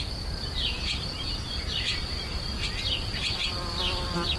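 Meadow ambience: a steady high whine runs throughout, with small birds chirping in short falling notes. About three and a half seconds in, an insect buzzes past briefly.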